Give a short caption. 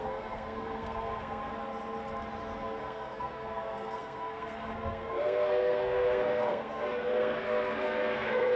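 Steam locomotive chime whistles sounding long, held multi-note blasts.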